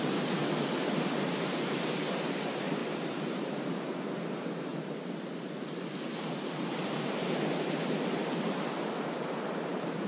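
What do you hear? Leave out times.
Surf breaking on a shingle beach, a continuous wash that swells and fades in slow surges as each wave comes in.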